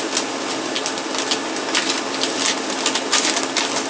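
Brown paper bag crinkling and rustling as it is handled and folded around a potted plant, an irregular run of sharp crackles that grows busier about three seconds in.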